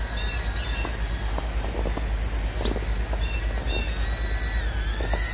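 Whine of a pico quadcopter's tiny brushed motors in flight, its pitch wavering and rising near the end, over a steady low rumble with scattered soft clicks.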